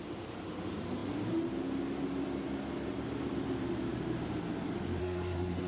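Forklift engine running under load, its pitch rising as it revs up about a second in, then holding steady.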